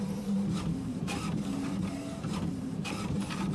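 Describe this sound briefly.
HP Envy Photo 7155 inkjet printer printing an alignment page after new ink cartridges have gone in.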